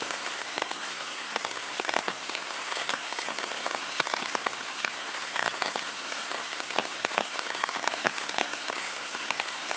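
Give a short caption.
Steady rain falling, a dense patter of drops hitting surfaces.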